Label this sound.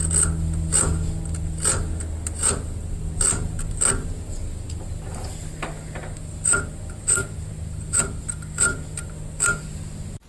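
lathe chuck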